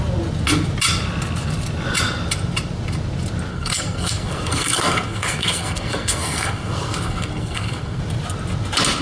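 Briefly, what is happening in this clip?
Irregular small clicks and scrapes of a hand tool against the thin tin body of a toy car as two-part epoxy filler is spread into a dent.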